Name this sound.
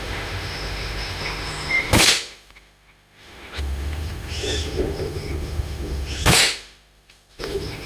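air rifle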